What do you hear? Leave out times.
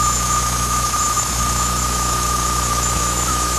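Steady high-pitched whine over a low electrical hum and hiss: noise in an old videotape transfer, with no game sounds standing out.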